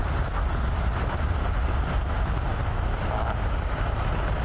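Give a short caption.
Strong wind on the microphone near a tornado: a constant rushing noise with a low rumble that holds steady throughout.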